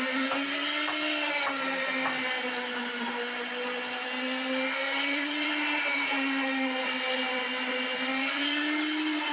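Poker concrete vibrator running with a steady whine while its vibrating head is worked through freshly poured wet concrete to compact it. The pitch rises briefly twice, about a second in and again near the end.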